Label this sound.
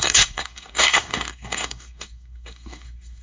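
foil wrapper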